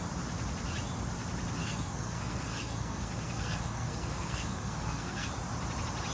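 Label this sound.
insect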